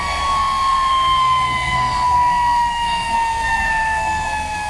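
Helicopter turbine engine winding down after shutdown: a high whine falling slowly and steadily in pitch, over a low rumble.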